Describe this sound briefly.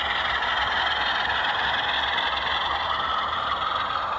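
Model trains running on a layout.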